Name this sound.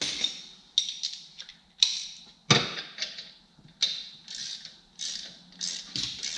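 power tool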